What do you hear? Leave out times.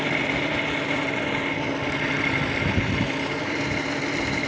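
Solar-powered electric water pump running steadily, a hum with a high whine, over water gushing from its discharge pipe into a pool.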